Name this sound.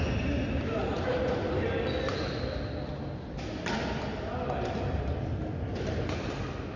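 badminton racket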